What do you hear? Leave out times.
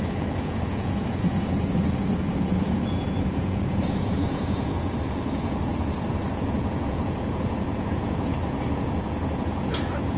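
Cummins ISL9 inline-six diesel engine of a NABI 40-SFW transit bus, heard from on board.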